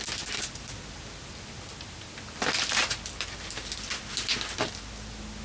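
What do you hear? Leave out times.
Sheets of chipboard sticker accents rustling and sliding as they are handled on a table, in several short spells of paper noise with quiet gaps between.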